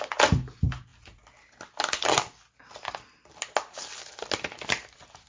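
Thin plastic bag crinkling and rustling in irregular crackles as it is slit with a knife and pulled open by hand.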